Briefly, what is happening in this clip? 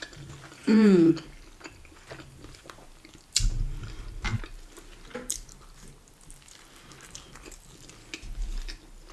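Close-miked chewing and biting of a bacon, scrambled egg and mushroom bagel: many small wet clicking mouth sounds.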